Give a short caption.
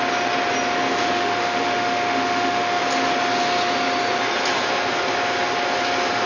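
Stelron CWB conveyor walking beam assembly machine running: a steady mechanical hum with a constant whine and scattered light clicks.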